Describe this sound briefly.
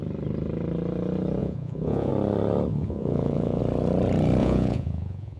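Royal Enfield Bullet Classic 350's single-cylinder engine through a slash-cut aftermarket exhaust, loud as the bike pulls away. It rises in pitch in steps.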